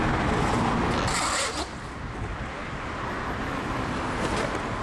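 Skateboard wheels rolling over concrete in a steady rushing noise, with a louder, brighter burst about one and a half seconds in, after which it settles a little quieter.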